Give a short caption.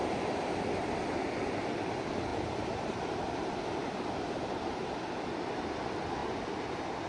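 Ocean surf breaking and washing up a wide, flat sand beach: a steady rush of waves.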